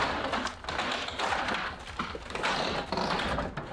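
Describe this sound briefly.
Old wooden boathouse boards cracking, splintering and scraping as a winch cable drags the wall apart, a dense run of cracks and knocks over a steady low rumble.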